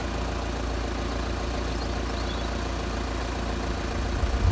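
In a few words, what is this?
crossing alarm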